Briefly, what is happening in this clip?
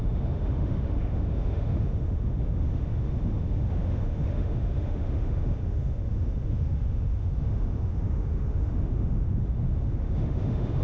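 A car driving along a road: steady low road and wind noise, with a faint thin high whine that comes and goes.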